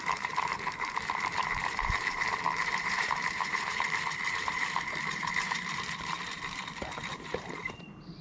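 Fishing reel being cranked to retrieve the line: a steady gear whir with rapid clicking, which stops about eight seconds in.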